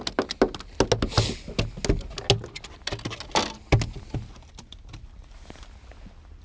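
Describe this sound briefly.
A freshly landed flounder flopping on a fiberglass boat deck.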